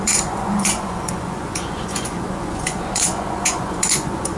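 Light metallic clicks of a titanium balisong (butterfly knife) being handled and flipped, its handles and blade tapping together. The clicks are scattered and irregular, a couple near the start, a quieter stretch, then several more in the second half.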